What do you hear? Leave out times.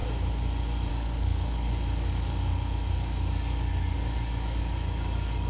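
Steady low hum of a running motor, with a few constant tones above it.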